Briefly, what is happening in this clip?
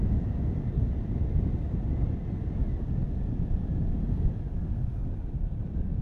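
Wind rushing over the microphone of a moving motorcycle, a steady low noise, with the motorcycle running along the road underneath.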